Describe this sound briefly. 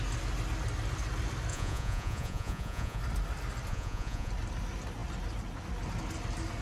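Diesel goods truck running along a road, heard from inside the cab: a steady low engine rumble with road and cab noise.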